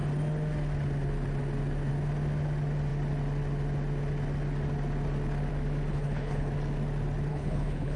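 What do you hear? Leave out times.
Quest Kodiak's Pratt & Whitney PT6A turboprop engine and propeller running at takeoff power as the aircraft begins its takeoff roll.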